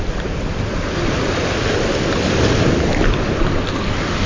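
Sea surf washing against the rocks of a jetty, a steady rushing noise with wind rumbling on the microphone and a few faint ticks.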